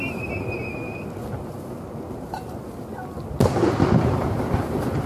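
Aerial firework shells going off. A wavering whistle drops slightly in pitch and fades about a second in. A sharp, loud bang of a shell burst comes near three and a half seconds in, a second bang follows about a second and a half later, and another whistle starts near the end.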